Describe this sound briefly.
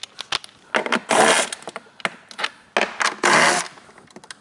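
Cordless drill-driver spinning out the frunk liner's bolts in three short bursts, with sharp metallic clicks and rattles between them as the socket, bolts and tool are handled.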